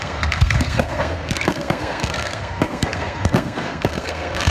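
Fireworks display, with aerial shells bursting in quick irregular succession: a dense string of sharp bangs and pops, well over a dozen in a few seconds.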